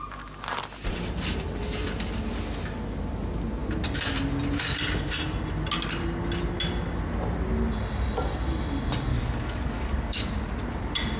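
Coffee cups, saucers and spoons clinking as coffee is served: a scatter of light clinks and knocks, busiest in the middle.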